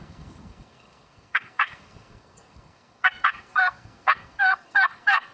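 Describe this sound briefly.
Wild turkey yelping.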